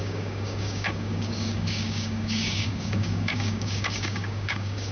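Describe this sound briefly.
Charcoal stick scratching and rubbing across drawing paper in short strokes, with a few sharp ticks as it touches down, over a steady low hum.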